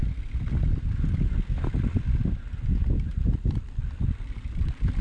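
Mountain bike riding down a dirt singletrack: a steady low rumble of wind on the camera microphone and tyres on dirt, with frequent short knocks and rattles as the bike goes over bumps and rocks.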